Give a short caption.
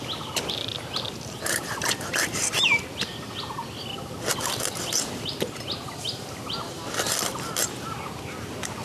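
Catfish being chopped on a boti blade over a steel bowl: sharp knocks and clicks come in small clusters of two or three. Birds chirp throughout.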